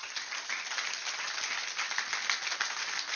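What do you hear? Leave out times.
Audience applauding, many hands clapping at once.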